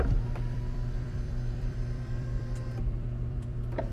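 Ferrari 488 GTB power window raising the door glass: a click, then the window motor running steadily for about three seconds and stopping, with a knock near the end as the glass seats.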